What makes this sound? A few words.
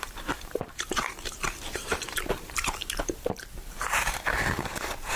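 ice eating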